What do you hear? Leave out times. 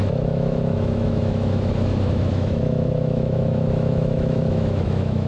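Motorcycle engine running at road speed with the rush of wind and road noise.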